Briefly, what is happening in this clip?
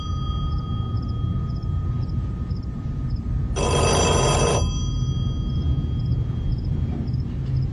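Black rotary-dial desk telephone ringing.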